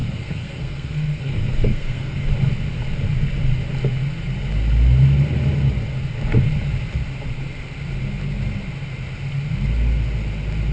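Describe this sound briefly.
Toyota Land Cruiser FZJ80's straight-six engine running at low speed on a rough off-road trail, with scattered knocks and clunks from the truck.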